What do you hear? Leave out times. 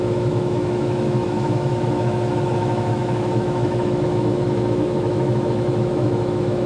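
Small wood lathe running at a steady speed, its motor giving an even hum with a strong steady tone, while the resin pen blank spins on the mandrel during hand polishing.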